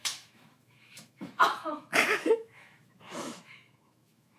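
A person's breathy exhalations and snorts in several short bursts, with a brief voiced sound about halfway through.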